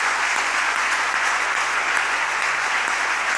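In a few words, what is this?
applause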